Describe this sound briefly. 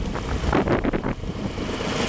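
A vehicle driving along an unpaved gravel road, its running and road noise mixed with wind buffeting the microphone in irregular gusts.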